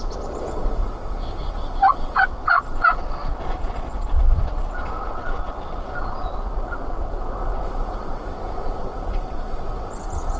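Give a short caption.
A wild turkey gobbler gobbling.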